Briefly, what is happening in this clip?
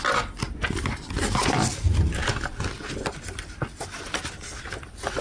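Paper banknotes and envelopes being handled: repeated rustling and crinkling as notes are pulled from the stacks, counted and slipped into paper cash envelopes, with a few soft thumps.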